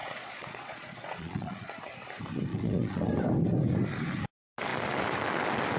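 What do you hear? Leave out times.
Heavy rain falling in strong wind, with gusts buffeting the microphone in rising and falling swells.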